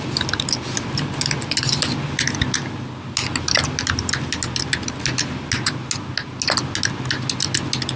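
Typing on a computer keyboard: quick, irregular keystrokes with a short pause about two and a half seconds in, stopping about a second before the end.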